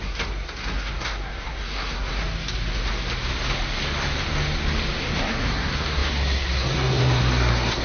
Xinxing Rd., Beitou Dist., Taipei City - Rainy Day
Beitou District, Taipei City, Taiwan, 30 November 2012